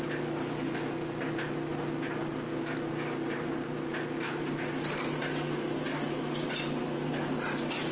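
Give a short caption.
A steady low hum with faint, irregular clicks and ticks scattered through it.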